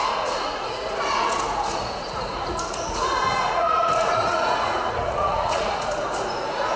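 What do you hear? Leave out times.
Live high school basketball game sound in a gym: a ball bouncing on the hardwood court and a crowd chattering.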